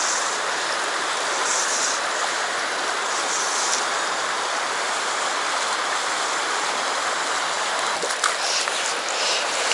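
Mountain stream running over a rocky bed: a steady, even rush of water. A few light clicks and rustles come in near the end.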